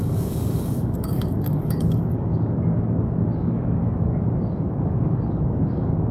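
A spoon clinking several times against a ceramic coffee cup, a quick run of small clinks between about a half and one and a half seconds in, over a steady low hum.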